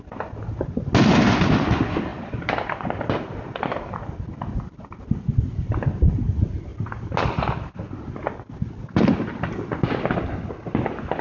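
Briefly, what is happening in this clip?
Fireworks going off in an irregular string of bangs.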